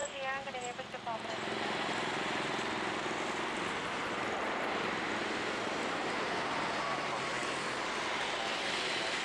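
Jet airliner engines running: a steady broad rush of engine noise comes in about a second in and holds to the end, after a brief voice at the start.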